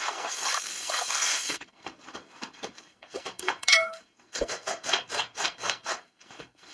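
Pressure-washer spray hissing steadily onto the wet rug, cutting off about one and a half seconds in. Then a quick run of floor-squeegee strokes scraping water across wet tiles, about two a second, with a brief chime partway through.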